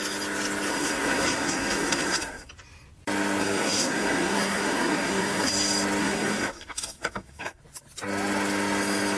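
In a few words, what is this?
lathe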